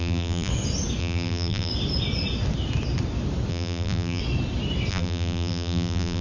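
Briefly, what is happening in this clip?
Outdoor ambience of small birds chirping in short, repeated calls over a low steady rumble, with scattered faint clicks.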